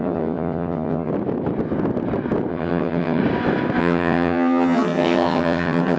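A Honda Civic VTi and a 16-valve turbo Lancia driving past side by side at speed: their engine note grows louder as they approach and drops in pitch as they go by, about four and a half seconds in. Wind buffets the microphone throughout.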